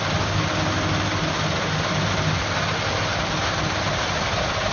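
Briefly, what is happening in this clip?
Self-propelled forage harvester running steadily as it cuts and chops a standing fodder crop: a loud, even engine and machinery drone, with a thin high whine running above it.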